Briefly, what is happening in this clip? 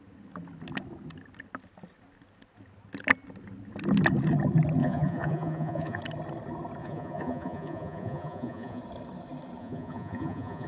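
Small splashes of water against the camera at the surface.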